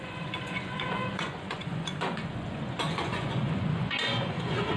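Steel spatula stirring a simmering vegetable curry in an aluminium kadai, knocking against the pan about once a second with short metallic rings. Near the end a metal lid clanks onto the pan.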